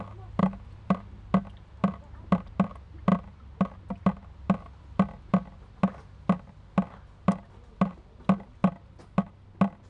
berlin, schwarzer kanal, another bucket
water drops in a bucket, stereo recording
4 August, 23:19